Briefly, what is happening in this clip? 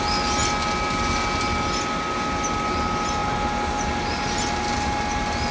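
Small birds chirping in short, repeated high phrases over a steady low rumble and hum that carries a few held whining tones from machinery.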